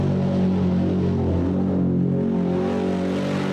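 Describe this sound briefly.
Mud bog trucks' engines revving hard as they plow through a mud pit. The pitch drops and climbs back several times as the throttle comes off and goes back on.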